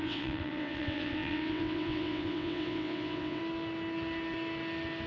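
A single steady pitched tone with overtones, sliding up slightly as it starts and then held unbroken.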